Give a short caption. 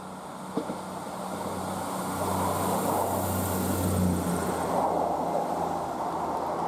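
A Class 158 diesel multiple unit passing beneath, its underfloor diesel engines droning with steady low tones.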